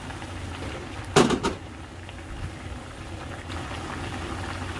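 Dashi broth with tofu and crab meat simmering gently in a pan, a steady bubbling over a low hum. About one and a half seconds in there is a sharp double knock, like a utensil or lid striking the pan.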